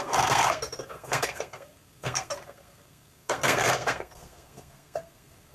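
Half-litre glass jars with lids being set into the autoclave's jar cassette, knocking and clinking against it and each other in several short bursts. The loudest clatter comes about three seconds in.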